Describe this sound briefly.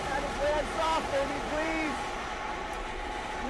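Several people whooping and calling out in excitement over a steady low rumble from the SpaceX StarHopper's single Raptor rocket engine, heard from far off.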